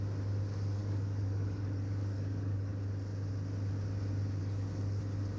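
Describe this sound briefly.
Boat engine running steadily, a loud low drone with a constant hum and no change in speed.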